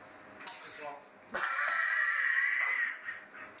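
A man's loud, strained cry, held about a second and a half, starting about one and a half seconds in, with a shorter vocal sound just before it: a pained reaction to the burn of a raw Carolina Reaper chilli.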